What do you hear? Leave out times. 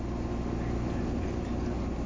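A London bus running along, heard from inside the passenger cabin.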